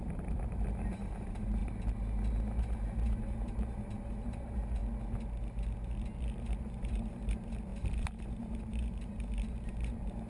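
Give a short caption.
Cabin noise inside a moving 2011 Subaru STI with the windows closed and the A/C running: a steady low drone of the turbocharged flat-four engine and tyres on the road.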